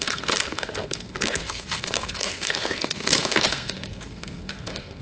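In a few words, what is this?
card pack wrapper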